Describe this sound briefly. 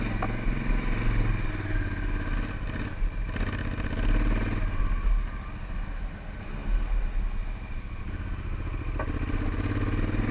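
Honda Africa Twin adventure motorcycle's engine running as it is ridden along a dirt trail.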